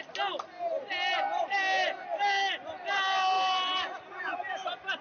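Men shouting loudly over an arena crowd: a string of short yells, then one long held shout a little past the middle, the kind of shouted corner instructions heard at a grappling match.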